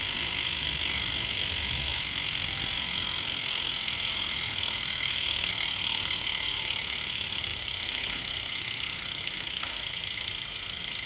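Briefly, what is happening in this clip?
Salt BMX rear hub freewheeling, its pawls ratcheting as the wheel spins on its own and slows down. The clicks first run together into a fast, even buzz.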